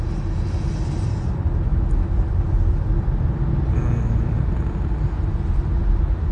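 Steady low rumble of a car, engine and road noise heard from inside the cabin.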